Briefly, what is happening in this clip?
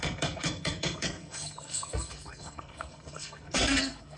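A metal spoon stirring a thick curry in a large metal pot, clinking against the pot's sides in short runs of quick taps.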